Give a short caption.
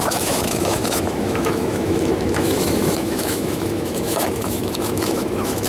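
Handling noise: scraping and light clicks of a battery and charger leads being moved about.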